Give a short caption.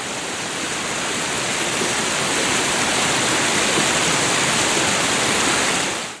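River rapids, water rushing over rocks.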